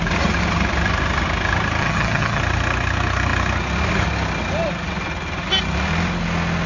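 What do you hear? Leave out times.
Diesel tractor engines running steadily while a tractor tows another, stuck in mud, out on a rope.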